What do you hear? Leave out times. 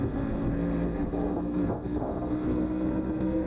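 Yamaha RX 100's two-stroke single-cylinder engine running under way, its pitch rising slowly as the bike gathers speed.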